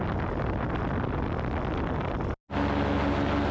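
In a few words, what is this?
paramotor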